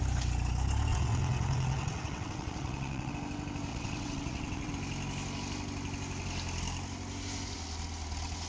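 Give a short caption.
Engine of an old John Deere sugarcane grab loader running.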